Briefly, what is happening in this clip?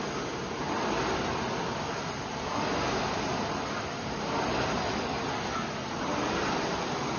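Concept2 rowing machine's fan flywheel whooshing as a man rows.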